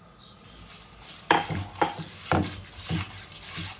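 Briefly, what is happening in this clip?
Kitchenware being handled: a quiet stretch.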